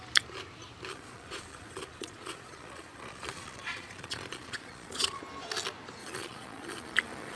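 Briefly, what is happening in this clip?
Close-up eating sounds: crunchy bites and chewing of raw cucumber slices scooped through fried pea eggplants.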